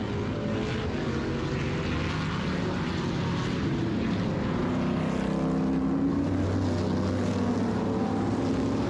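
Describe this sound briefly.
A field of vintage modified race cars running laps, several engines at once passing by, their pitch rising and falling as the cars come through the turn and away.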